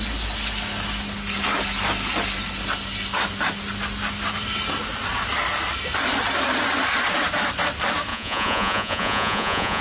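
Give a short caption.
Garden hose spray nozzle jetting water onto an engine casing to rinse off oven cleaner, coming in several long hissing spells with quieter pauses between.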